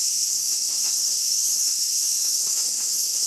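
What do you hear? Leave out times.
Steady, high-pitched chorus of cicadas droning without a break.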